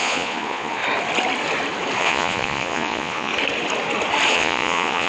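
Shallow water splashing and sloshing steadily as many people wade through it and plunge bamboo cone fishing traps, with small splashes standing out here and there.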